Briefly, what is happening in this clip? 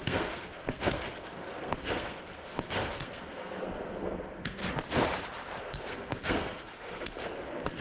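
Aerial firework shells launched and bursting in rapid succession.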